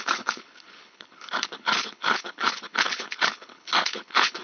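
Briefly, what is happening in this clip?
A miniature FireFly ferrocerium rod struck repeatedly to throw sparks: a quick series of short rasping scrapes.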